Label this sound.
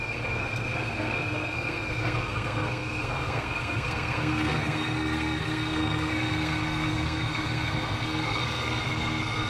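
bandsaw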